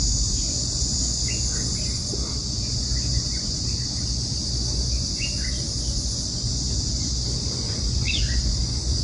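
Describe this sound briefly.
Insects making a steady, high-pitched drone, with scattered short chirps over it and a low background rumble.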